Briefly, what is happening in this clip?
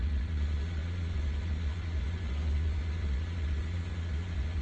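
Rollback tow truck's engine running at a steady idle while the tilted bed is worked.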